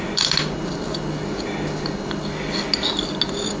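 A quick cluster of about four light clicks, then faint small ticks, as the outer cover of an electric linear actuator is slid off its lead-screw and limit-switch assembly.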